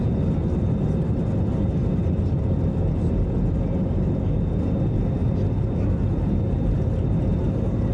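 Airbus A320-214's CFM56-5B turbofan engines at take-off thrust during the take-off roll, heard from inside the cabin over the wing: a loud, steady rush with a deep rumble and a thin steady tone above it.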